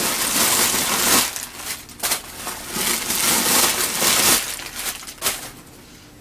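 Tissue packing paper rustling and crinkling as it is pulled out of a new handbag, in several spells.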